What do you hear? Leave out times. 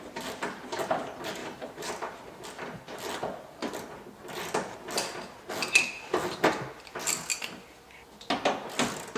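Irregular clicks, knocks and clatter of hand tools and metal fittings being worked on a car's front end.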